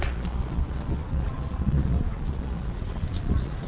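Street ambience: a steady low rumble with indistinct background voices and a few light knocks.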